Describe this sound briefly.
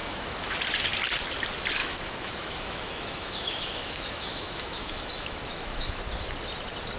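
Small birds chirping and singing.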